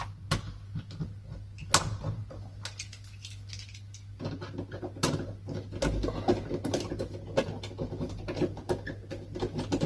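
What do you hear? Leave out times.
Light clicks and scraping as a countersunk screw is turned by hand through a wooden roof batten into a rivet nut in the van's roof rail. A few separate clicks come first.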